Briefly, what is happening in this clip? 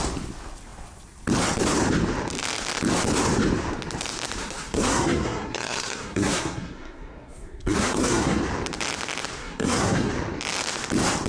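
A 30 mm, 19-shot consumer firework battery (cake) firing tube after tube.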